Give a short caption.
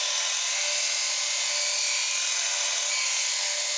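Bench belt grinder running while a steel blade made from an old file is pressed against the abrasive belt, giving a steady grinding hiss over the motor's hum.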